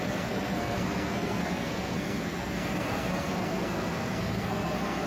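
Steady rumble and hum of a FUJI FES-T escalator running upward inside a busy commuter rail station, with train noise blended into the din.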